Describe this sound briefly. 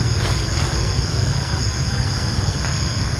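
Steady, high-pitched chorus of insects, held at an even level throughout, over a low steady rumble.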